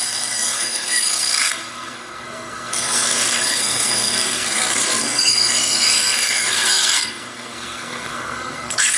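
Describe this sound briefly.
Bandsaw with a narrow blade cutting a small walnut block in a series of cuts.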